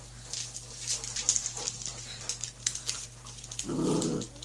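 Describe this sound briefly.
A large husky-type dog playing with a worn soccer ball on a laminate floor.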